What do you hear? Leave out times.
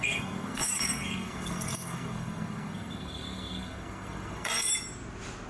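Steel hand tools set down on a plastic tarp: a few sharp metallic clinks.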